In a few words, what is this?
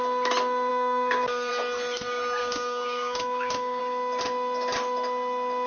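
nail gun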